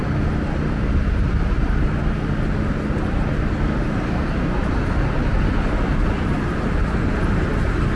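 Steady low rumble of downtown street traffic and city hum, with no single sound standing out.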